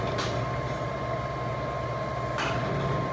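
Steady electrical hum from the repair bench with a thin, steady high-pitched whine over it, and a few faint clicks.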